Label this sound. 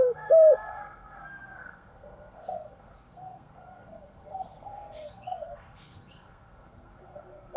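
dove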